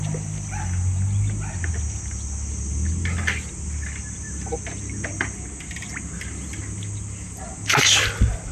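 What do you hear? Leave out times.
Low, steady background hum with a few faint scattered clicks.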